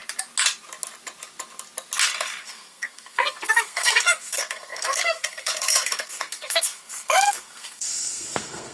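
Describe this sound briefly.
Irregular metal clicks, clinks and rattles of hand work on a Vacon CX industrial variable frequency drive.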